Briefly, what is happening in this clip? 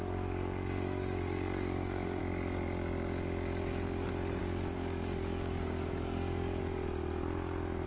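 2020 Yamaha YFZ450R quad's single-cylinder four-stroke engine running steadily on a broken fuel pump relay that has been jimmied back together.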